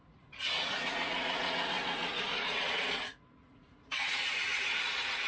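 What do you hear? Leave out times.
Steel knife being ground on a motor-driven sharpening stone: a steady harsh grinding hiss.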